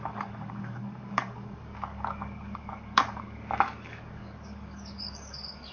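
A few sharp clicks from flush cutters snipping component leads on a circuit board and being set down, the loudest about two and a half seconds in. Near the end a small bird chirps rapidly.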